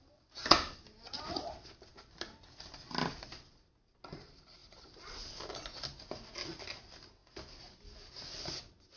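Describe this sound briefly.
A cardboard product box being cut open and unpacked by hand: cardboard scraping and rustling, with several sharp knocks as the box and its contents are handled and set down on a wooden table.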